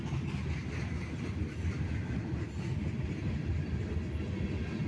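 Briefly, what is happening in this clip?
CPKC freight train of tank cars rolling steadily past, close by, its wheels running over the rails.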